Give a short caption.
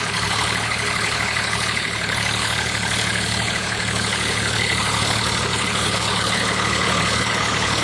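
VST Shakti 9045 DI tractor's diesel engine running steadily while pulling a tine cultivator through soil.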